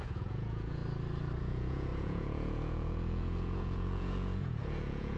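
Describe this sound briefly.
Motorcycle engine running as the bike is ridden slowly along a road, its note rising and falling with the throttle.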